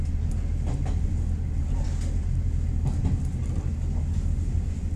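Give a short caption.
KiHa 40 diesel railcar running along the line: a steady low diesel drone, with scattered clicks from the wheels on the rails.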